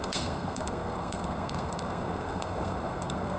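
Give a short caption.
Wood campfire crackling.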